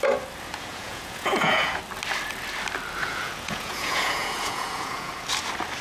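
Handheld camera and movement noise: a sharp click or knock about a quarter second in, a short breathy rush about one and a half seconds in, then light clicks and rustling.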